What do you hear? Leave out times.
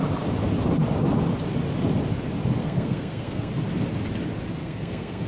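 Thunder rumbling and slowly dying away.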